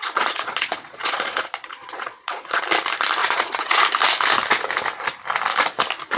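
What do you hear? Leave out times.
Small clear plastic bag crinkling and crackling continuously as hands handle it.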